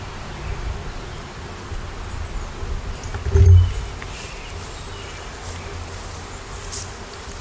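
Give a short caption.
Low, steady buzzing of a flying insect over outdoor background hiss.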